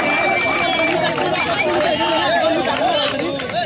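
A kabaddi raider's breath-held chant of 'kabaddi, kabaddi' repeated without a break, over the shouting of a crowd of spectators.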